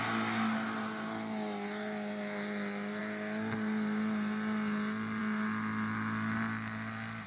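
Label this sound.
car engine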